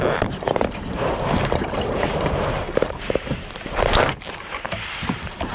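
Rustling and handling knocks on a fishing kayak as a lure is worked with rod and reel, with a louder knock about four seconds in.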